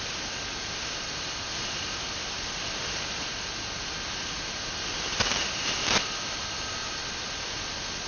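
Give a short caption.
Steady static hiss.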